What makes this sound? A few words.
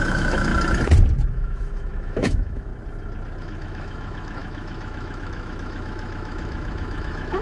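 truck engine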